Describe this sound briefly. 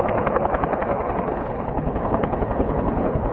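Bell 212 helicopter flying close by: the steady, rapid beat of its two-bladed main rotor over the running of its Pratt & Whitney Canada PT6T-3 twin turboshaft engines.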